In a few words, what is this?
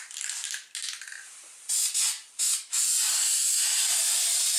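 spray can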